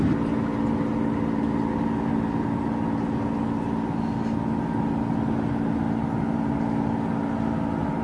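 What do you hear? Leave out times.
Small speedboat's engine running at speed, a steady hum that fades a little as it goes.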